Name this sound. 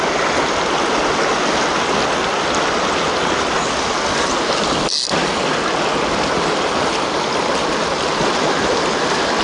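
river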